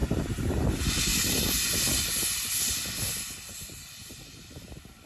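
Small tank steam locomotive venting steam from its open cylinder drain cocks: a loud hiss that starts about a second in, peaks, then dies away over the next few seconds. Low gusty rumble of wind on the microphone runs underneath.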